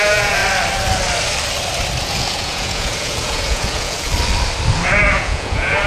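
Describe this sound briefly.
Sheep bleating.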